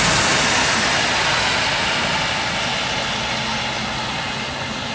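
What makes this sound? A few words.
thunder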